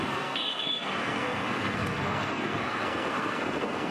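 Steady road traffic noise from congested, slow-moving cars, minibuses and buses, with a brief high-pitched tone about half a second in.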